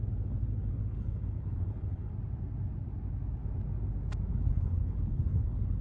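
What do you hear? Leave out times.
Car cabin noise while driving at speed: a steady low rumble of tyres and engine.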